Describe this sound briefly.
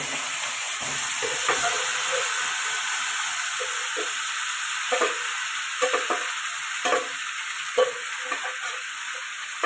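Marinated chicken sizzling as it goes into hot oil with fried onions and whole spices in an aluminium kadai. A steel spatula scrapes and knocks against the pan while stirring.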